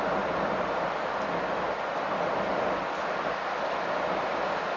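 Steady road and engine noise of a Scania R450 truck cruising at a constant speed, heard inside the cab: an even drone with no changes in pitch or gear.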